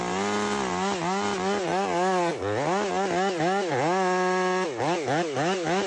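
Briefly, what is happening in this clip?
Stihl MS500i two-stroke chainsaw revved hard, its pitch rising and falling over and over.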